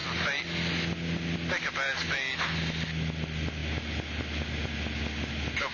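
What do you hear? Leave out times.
Piper Warrior's four-cylinder engine and propeller droning steadily inside the cabin.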